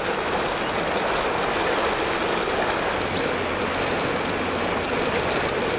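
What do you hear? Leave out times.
Insects calling in a high-pitched shrill drone that breaks off and starts again several times, over faint outdoor background noise.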